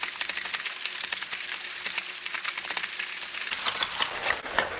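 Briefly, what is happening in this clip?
A hand tool shaving and scraping along an ash axe handle held in a vise, in fast repeated back-and-forth strokes.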